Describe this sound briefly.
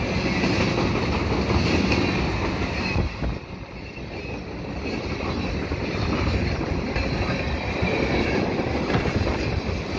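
Freight train passing, led by a GP38-2 and two SD70MAC diesel-electric locomotives.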